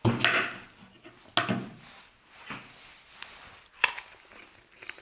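Kitchen knife cutting through a crisp Cripps Pink apple and knocking on a wooden cutting board: a loud crunching knock under half a second in, another about one and a half seconds in, a sharp one about four seconds in, and lighter taps between.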